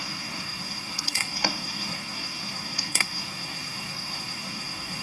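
Two sharp computer mouse clicks about two seconds apart, each paired with a fainter click, over near-silent room tone.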